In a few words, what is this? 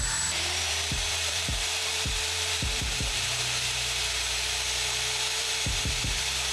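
rotary tool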